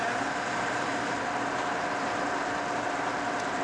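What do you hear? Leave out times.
Cincinnati No. 5 heavy-duty vertical milling machine running under power: a steady machine whine of several held tones over its running noise.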